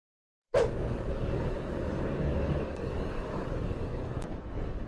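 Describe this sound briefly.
Onboard riding noise from a motorcycle moving along a road: steady wind rush on the microphone over engine and road noise.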